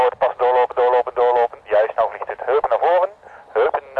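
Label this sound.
radio voice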